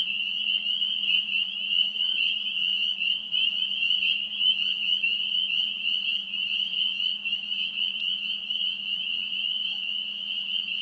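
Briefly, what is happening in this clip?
A dense chorus of spring peepers, many high, short peeping calls overlapping into one continuous shrill trill, with a faint steady low hum underneath.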